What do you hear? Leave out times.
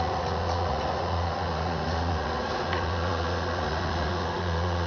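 Diesel engines and hydraulic whine of a Cat 305.5E2 mini excavator and a Cat 289D compact track loader running steadily while moving dirt.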